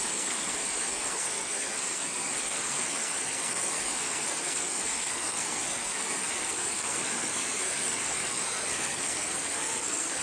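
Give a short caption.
Heavy rain pouring steadily onto a waterlogged lawn, a dense, even hiss of drops splashing into standing water. A steady high-pitched tone runs through it.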